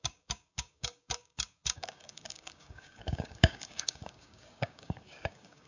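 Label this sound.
whisk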